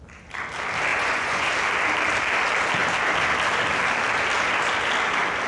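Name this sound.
applause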